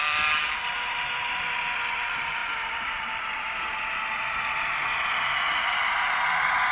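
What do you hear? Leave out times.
Sound decoder in an HO scale diesel switcher locomotive, playing through its small onboard speaker. A steady diesel engine running sound carries through.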